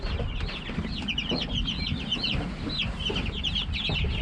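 A flock of young chicks peeping, many short high chirps overlapping without pause, with a dull bump about four seconds in.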